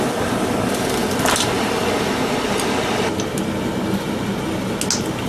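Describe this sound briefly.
Kitchen food-prep handling: light clicks and taps of dishes, utensils and silicone baking cups on a metal tray, over a steady low hum.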